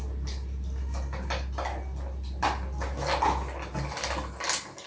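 German Shepherd puppy eating dry food mixed with crushed egg from a stainless steel bowl: irregular clicks and smacks of chewing and of food against the metal bowl. Under it runs a steady low hum that stops about four seconds in.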